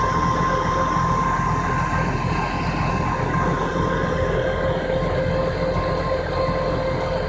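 Heavy wrecker tow truck's engine running steadily, with a steady high-pitched whine over it.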